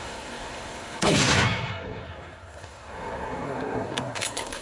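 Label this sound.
rifle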